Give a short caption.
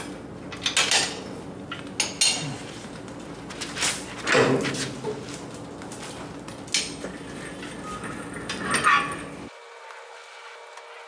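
Workshop metal handling on a car chassis: sharp metal clanks and knocks from tools, the rotisserie stand and the hoist chain.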